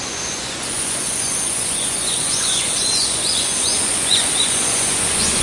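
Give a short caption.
Evening forest-pond ambience: a steady hiss of insects.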